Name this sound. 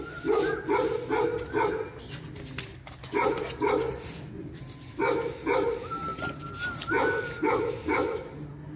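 dog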